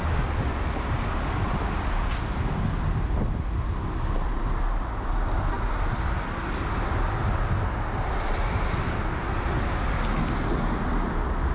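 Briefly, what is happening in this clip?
Road traffic on a wet road, heard from a moving bicycle.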